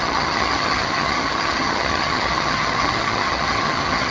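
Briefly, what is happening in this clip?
Steady rushing of a waterfall and its stream, an even wash of water noise.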